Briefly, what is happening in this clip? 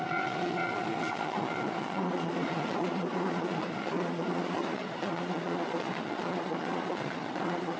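Level-crossing warning bell ringing in a steady, rapid repeat while two electric commuter trains pass one after the other, their wheels rumbling and clattering over the rails.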